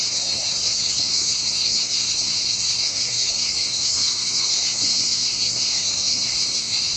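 Steady, high-pitched chorus of insects shrilling without a break.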